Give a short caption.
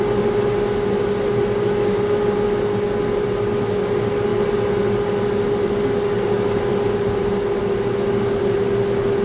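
Pushback tow tractor moving a Boeing 787-9 by its nose gear, heard up close: a loud, steady machine drone with a strong constant hum that holds one pitch throughout.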